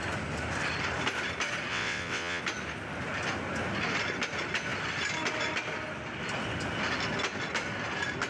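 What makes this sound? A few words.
train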